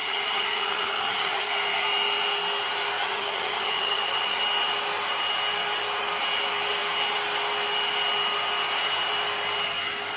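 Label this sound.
hair dryer brush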